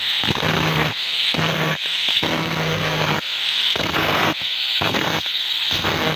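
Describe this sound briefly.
Electric angle grinder with an abrasive disc grinding a brass boat propeller held in a vise.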